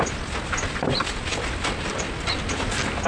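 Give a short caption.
Scattered light clicks and rattles of wire mesh being handled while tie wire is twisted with pliers, at irregular intervals.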